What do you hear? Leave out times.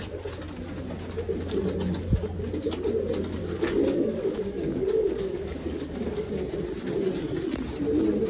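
Several Buchón Gaditano pouter pigeons cooing continuously, their low, wavering coos overlapping, over a steady low hum.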